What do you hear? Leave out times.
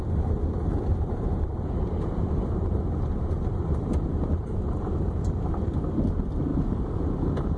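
Vehicle driving on a gravel road, heard from inside the cabin: a steady low rumble of tyres and engine, with a few scattered faint ticks.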